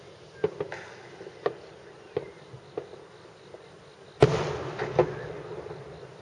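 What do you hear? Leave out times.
Large No. 10 (about 30 cm) aerial firework shells fired in rapid succession, bursting far off: a string of sharp pops and bangs.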